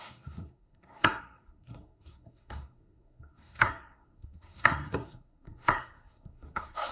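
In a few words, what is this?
knife chopping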